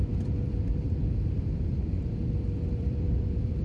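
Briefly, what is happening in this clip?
Jet airliner cabin noise on approach to landing: a steady low rumble of the engines and the airflow over the fuselage, with a faint steady hum.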